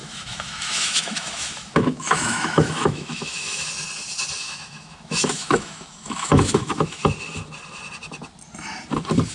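Scattered clicks, knocks and rubbing from hand work with a plastic livestock drencher (drench gun) being used to push gear oil into a differential. The loudest knock comes about two-thirds of the way in.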